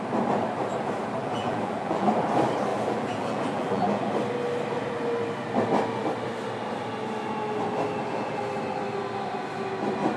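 Toshiba permanent-magnet synchronous traction motors of a JR Kyushu 305 series electric train, heard from inside the motor car: steady wheel and rail noise with a few rail-joint clicks. From about halfway through, a thin motor whine slides slowly down in pitch as the train slows.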